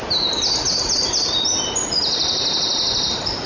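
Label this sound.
songbird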